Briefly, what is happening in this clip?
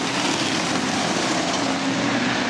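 A pack of Outlaw Sportsman race cars going by on an oval short track, their engines running hard together in a loud, steady din.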